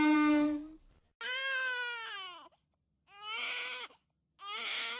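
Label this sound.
air horn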